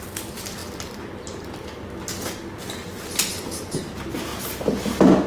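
Handling noise from a cardboard gift box being opened: soft clicks and rustles, with one louder thump near the end.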